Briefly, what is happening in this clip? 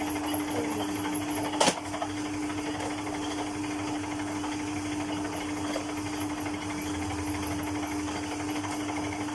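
Motor-driven dough roller machine running steadily as noodle dough passes through its rollers, with a constant hum and a fast low rattle.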